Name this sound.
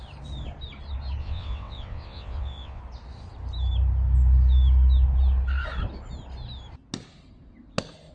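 hammer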